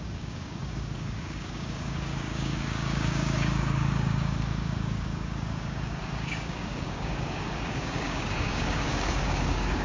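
Low engine rumble of passing traffic that swells to its loudest about three and a half seconds in, fades a little, then builds again more gently later on.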